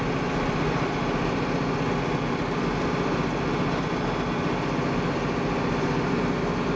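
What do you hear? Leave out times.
Tractor engine running steadily at an even speed, heard close from the driver's seat as the tractor drives along.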